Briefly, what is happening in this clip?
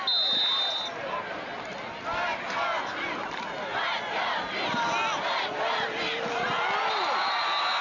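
Football stadium crowd shouting and cheering, many voices overlapping.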